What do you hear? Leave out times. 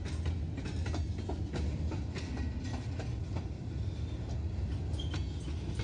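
Covered hopper cars of a Union Pacific freight train rolling past: a steady rumble of steel wheels on rail with rapid clickety-clack over the joints and crossing, and a few short high squeaks from the wheels.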